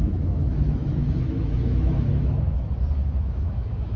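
Loud, low, steady rumble of outdoor street ambience.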